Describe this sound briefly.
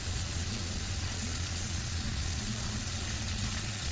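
Lamb chunks and diced carrots sizzling in oil in a stainless steel saucepan, stirred with a wooden spoon.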